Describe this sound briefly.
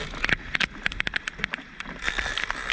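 Water rushing and splashing along the hull of a boat under way.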